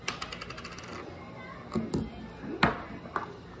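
Plastic lid of a jar of styling gel being twisted, a quick run of about a dozen clicks in the first second, followed by a few separate knocks.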